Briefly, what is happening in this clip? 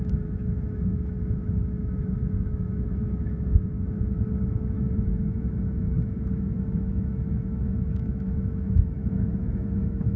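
Boeing 737-800's CFM56 jet engines and cabin noise heard from a seat behind the wing.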